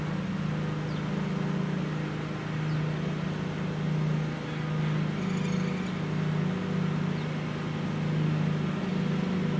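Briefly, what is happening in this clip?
Darley STH-10 dual-tone mechanical outdoor warning siren sounding a steady alert tone. It holds a low pitch with a slight waver.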